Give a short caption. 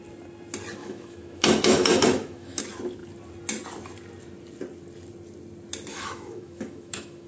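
Flat steel spatula scraping and knocking against a steel kadai while stirring grated carrots cooking down in milk for gajar ka halwa.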